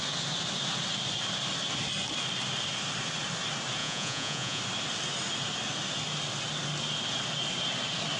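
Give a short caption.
Steady high-pitched insect drone, like a cicada or cricket chorus, running without a break.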